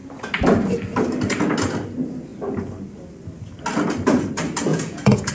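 Pool balls clacking together as they are gathered and set into the rack: a series of sharp clicks, thickest and loudest near the end.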